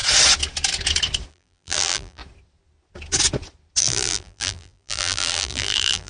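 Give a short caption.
Aerosol carb cleaner sprayed onto a diesel injector body in about five separate hissing bursts, the later ones longer.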